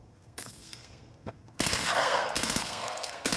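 Suppressed H&K UMP 40 submachine gun (.40 S&W) firing: a single shot about half a second in, then a full-auto burst of about a second and a half, followed by another short burst near the end.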